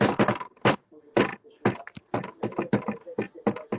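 Hands slapping a surface in a quick improvised drum roll, about eight strikes a second at first, then slower, irregular slaps.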